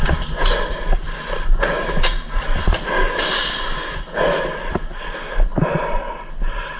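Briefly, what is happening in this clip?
A player's breathing and movement noises, with irregular sharp clicks and knocks scattered through.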